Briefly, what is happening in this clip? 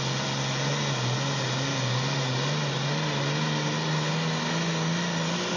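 Classic super stock pulling tractor's turbocharged diesel engine at full throttle hauling a pulling sled down the track.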